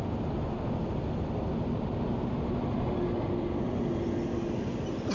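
Honda RS150R motorcycle riding at a steady speed: wind rush and road rumble with a faint, even engine hum underneath. A single short knock comes near the end.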